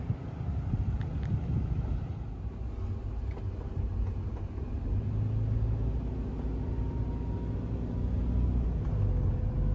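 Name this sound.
van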